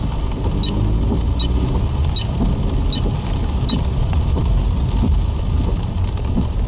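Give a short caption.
Car cabin on the move over wet road in rain.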